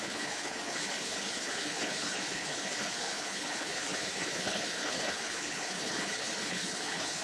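35 mm cinema projector running with its lamphouse lit, its motor and ventilation fans making a loud, steady whirring rush with a faint high whine.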